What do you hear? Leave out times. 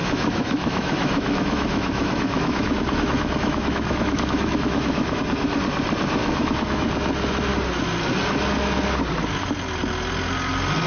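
Cat D3 bulldozer's diesel engine running under working load, heard from the operator's seat, its note rising and falling as the blade pushes brush and dirt.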